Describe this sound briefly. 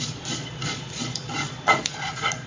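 Curry leaves and mustard seeds sizzling in hot oil in a nonstick frying pan while a wooden spatula stirs and scrapes them, the tempering of spices.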